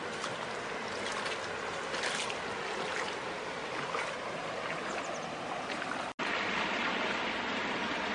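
Steady rushing of a flooded river's water, with a brief dropout about six seconds in.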